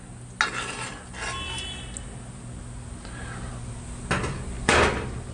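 Metal serving spoon scraping and clinking against the Dutch oven and a ceramic plate while sauce is spooned over vegetables. There is a sharp clink about half a second in and a louder clatter near the end.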